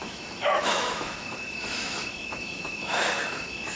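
A woman breathing hard through an abdominal exercise, three audible breaths about a second apart, over a steady high-pitched whine.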